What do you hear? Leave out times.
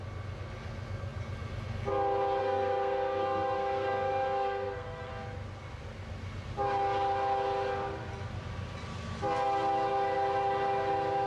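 Diesel locomotive's multi-note air horn blowing the grade-crossing signal as the train approaches: long blasts with gaps between.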